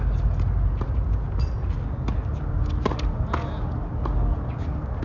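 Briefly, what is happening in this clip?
Tennis ball struck by rackets and bouncing on a hard court: scattered sharp pops.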